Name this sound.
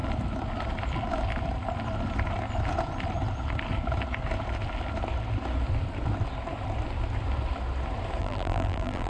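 motor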